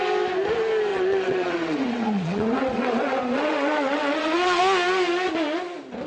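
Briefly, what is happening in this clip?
Race car engine running hard through a slalom course.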